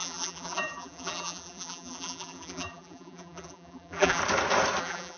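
Clumps of caramel-coated popcorn being pulled apart by hand, with fine crackling and rustling of the hardened caramel pieces. A louder rustle of popcorn about four seconds in.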